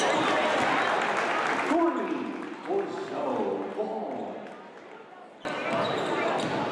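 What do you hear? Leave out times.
Live basketball game sound in a large gym: the ball bouncing on the hardwood court amid the voices of players and spectators, with the sound changing abruptly at several cuts.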